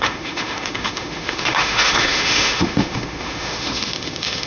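Paper planner sticker being peeled off a planner page and handled. A scatter of short paper crinkles and rustles, the sharpest a little under two seconds in.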